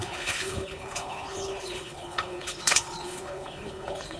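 Birds chirping and farm animals calling, with one short sharp clatter a little over two and a half seconds in.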